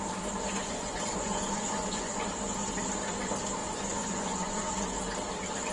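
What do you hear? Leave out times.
Aquarium filter running: a steady trickle of water with a constant hum that does not change.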